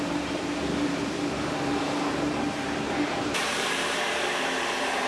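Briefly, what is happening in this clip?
High-pressure washer running, its jet spraying mud off a rusty brake disc and wheel hub: a steady hiss of spray over the even hum of the washer's motor.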